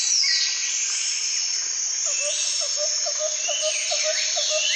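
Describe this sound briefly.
Raucous jungle soundscape.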